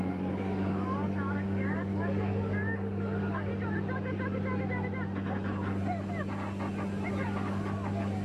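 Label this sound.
boat motor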